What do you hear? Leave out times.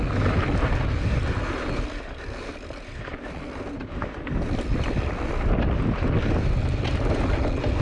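Wind buffeting a handlebar-mounted GoPro's microphone as a mountain bike rolls down a dirt singletrack, with tyre noise on loose dirt and rocks and scattered sharp clicks and rattles from the bike.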